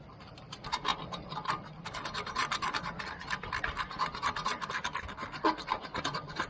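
Hand deburring tool scraping rust out of a wheel bearing seat in quick, repeated strokes, starting about half a second in.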